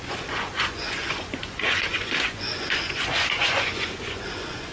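Kitchen knife sawing through a stack of raw bacon strips on a plastic cutting board: a run of irregular short scraping strokes, busiest about two to four seconds in.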